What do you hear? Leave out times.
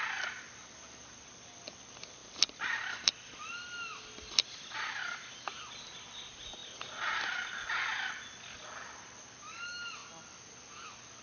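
Background birds calling.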